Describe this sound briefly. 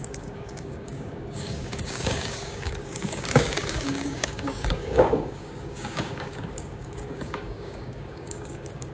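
Raw shrimp being peeled.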